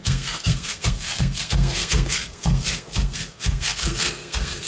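Wad of paper towel dabbed again and again onto a wet printed sheet lying on a plastic shopping bag, blotting off excess water and marker ink: a faint run of soft pats with light crinkling, about three a second.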